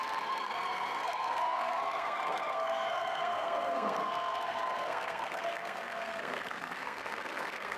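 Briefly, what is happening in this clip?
Sustained audience applause, steady throughout.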